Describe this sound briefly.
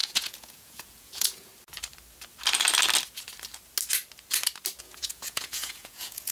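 Kinder Joy eggs being unwrapped by hand: the foil wrapper crinkles and tears in repeated short bursts, mixed with sharp clicks as the plastic egg shells and the folding spoon are handled.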